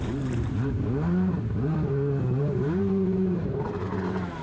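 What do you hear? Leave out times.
Stand-up jet ski engine revving hard as the craft rides a wave, its pitch rising and falling with the throttle over a hiss of spray and wind.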